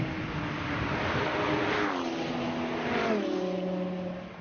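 Car engine on a race track approaching at speed. Its note drops in pitch twice, about two and three seconds in, over a rushing wash of tyre and road noise.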